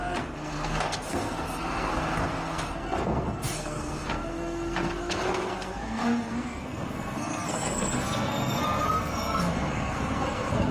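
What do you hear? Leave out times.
Automated side-loader garbage truck emptying curbside carts. The engine revs as the hydraulic arm lifts, tips and lowers a cart, with repeated clanks and bangs of cart and arm against the hopper, and a rattling clatter as the contents fall in.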